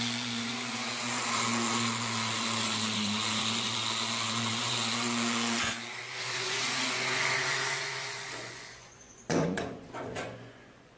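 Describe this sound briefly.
Angle grinder with a sanding disc running steadily, its motor humming under the gritty hiss of the abrasive on the steel face of an axe head.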